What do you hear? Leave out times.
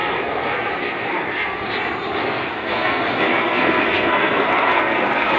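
F-16V Viper fighter jet's engine running hard, with the afterburner lit, during a display pass overhead.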